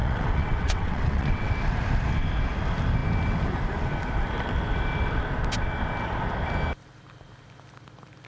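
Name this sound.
reversing alarm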